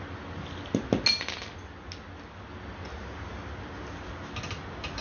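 Three sharp metallic clinks about half a second in, ringing briefly, as metal parts knock together during golf-cart front-end work; a few lighter clicks follow near the end.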